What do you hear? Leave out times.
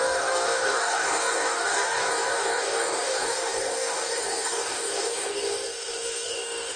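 Tile saw cutting through a small geode: a steady grinding whine over a humming motor.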